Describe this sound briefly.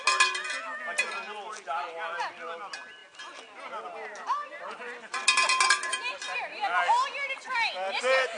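A metal hand bell, cowbell-like, shaken fast in several ringing bursts, with people talking in between.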